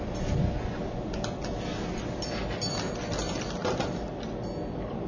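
Scattered sharp clicks and clinks over steady low background noise, bunched between about one and a half and four seconds in.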